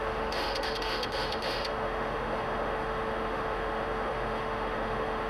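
Quick scratchy strokes of a paintbrush on a silk-covered balsa wing between about half a second and one and a half seconds in, over a steady hum from a small shop heater.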